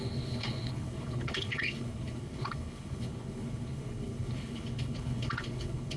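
A budgerigar making a few short, soft clicks and chirps while its head is stroked: a quick cluster about one and a half seconds in, a single one a second later and a pair near the end, over a low steady hum.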